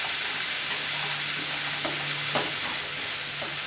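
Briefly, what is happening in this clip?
Cabbage and enoki mushrooms sizzling as they stir-fry in a frying pan, with a steady hiss. Wooden utensils scrape and knock against the pan now and then as the vegetables are tossed.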